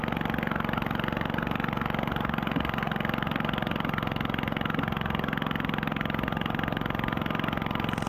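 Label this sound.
garden tractor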